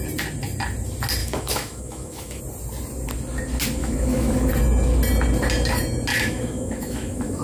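Scattered metallic clicks and light knocks as a 5-inch hole saw is handled and fitted onto a power drill's spindle, with a low handling rumble that swells about halfway through. The drill is not running.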